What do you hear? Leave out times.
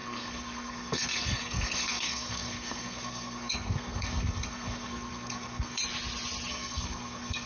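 A metal spoon and fork clinking and scraping against a plate and a soup bowl while eating: scattered sharp clinks.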